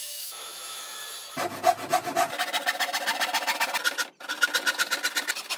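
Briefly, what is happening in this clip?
A circular saw cutting through a plywood sheet along a taped line, heard in several short edited stretches.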